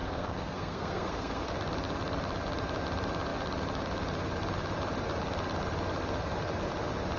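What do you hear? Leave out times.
Comco Ikarus C42C microlight's engine and propeller droning steadily in flight, heard inside the cockpit.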